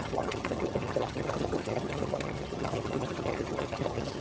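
Pot of water at a rolling boil in a large stainless steel stockpot: dense, continuous bubbling with many small pops.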